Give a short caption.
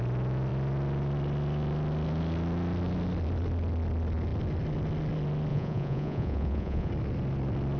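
Triumph Trophy motorcycle engine running on the road.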